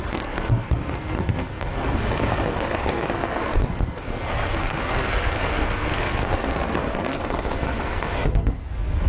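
Aerial fireworks shells bursting: a quick run of bangs at first, two loud booms about four seconds in, then a stretch of steady crackle, and the two loudest bangs near the end.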